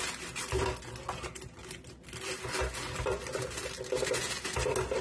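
Graham crackers being dropped and stood upright in a clear hard-sided storage canister: several sharp knocks and clatters as the crackers strike the canister walls.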